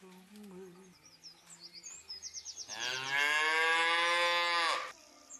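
A cow mooing once: one long call of about two seconds, starting about two and a half seconds in.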